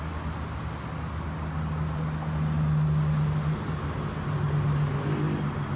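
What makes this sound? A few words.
traffic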